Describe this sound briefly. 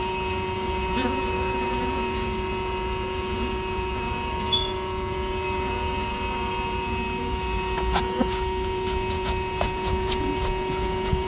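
Bee vacuum motor running with a steady whine.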